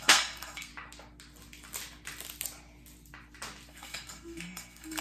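Duct tape being unwound off the roll and wrapped around the joined necks of two plastic bottles: a sharp knock near the start, then a run of small crackling clicks.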